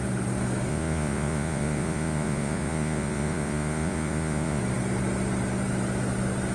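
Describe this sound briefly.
Steady in-cabin drone of a McDonnell Douglas MD-88's rear-mounted Pratt & Whitney JT8D turbofan engines in flight: a constant low hum with a thin high whine above it.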